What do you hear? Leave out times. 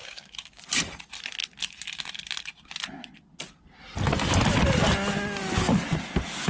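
Plastic bags and wrappers crinkling and rustling under close handling, with many sharp crackles and clicks, broken by a couple of short pauses.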